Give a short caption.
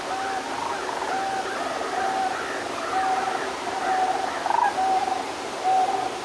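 A flock of sandhill cranes calling, many rolling calls overlapping.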